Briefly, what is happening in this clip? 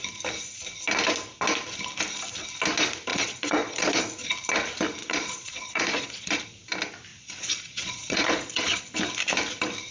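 Sautéing shallots, garlic and chillies in hot oil in a metal pan: a spatula scrapes and clatters against the pan again and again while the oil sizzles.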